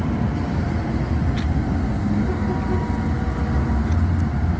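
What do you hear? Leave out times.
Diesel tractor engines running as lit-up parade tractors pass, a steady low rumble.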